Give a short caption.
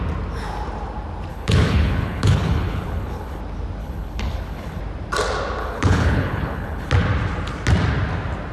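A basketball bouncing again and again on a hardwood gym court, some twenty sharp thuds at uneven spacing, each ringing on in the hall's echo.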